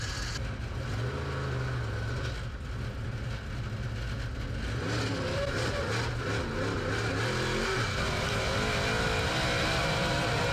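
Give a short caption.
Dirt late model race car's V8 engine heard from inside the cockpit, running hard on a dirt track.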